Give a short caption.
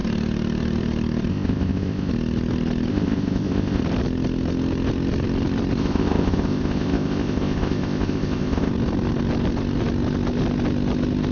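Briggs & Stratton LO206 kart's single-cylinder four-stroke engine running hard on track.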